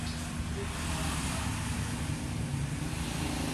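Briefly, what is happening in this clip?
A motor vehicle engine running steadily with a low, even hum.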